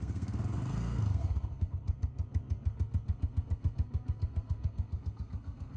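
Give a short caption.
Yamaha XTZ 125's single-cylinder four-stroke engine, on its stock exhaust, started: a short burst of cranking.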